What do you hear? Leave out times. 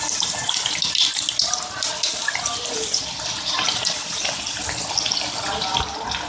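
Hot oil sizzling and crackling around kachoris deep-frying in a karahi, with a slotted metal spatula working in the oil.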